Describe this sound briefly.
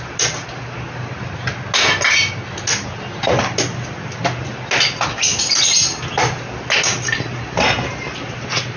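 Irregular sharp clicks, taps and clinks, several in quick clusters, from someone at work with hard objects, over a faint steady low hum.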